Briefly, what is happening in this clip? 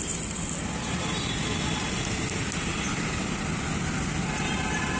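Steady background hum of road traffic.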